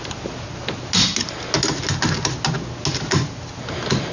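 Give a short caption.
Irregular small metal clicks and snaps of a steel circlip being spread with circlip pliers and worked onto the splined end of a CV axle.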